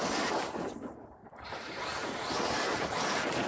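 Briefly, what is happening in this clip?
Electric RC truggy on 6S running flat out over loose dry dirt.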